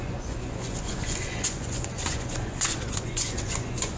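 A deck of reading cards being shuffled and handled by hand: a run of short, crisp card clicks and snaps, most of them from about a second in.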